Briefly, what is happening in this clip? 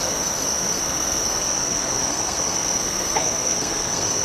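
Night insect chorus: a steady, unbroken high-pitched trill.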